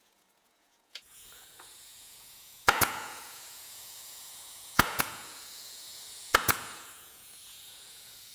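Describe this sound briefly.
Pneumatic upholstery stapler firing staples through fabric into a wooden panel frame.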